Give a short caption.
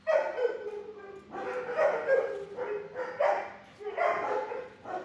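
Dogs barking in a shelter kennel.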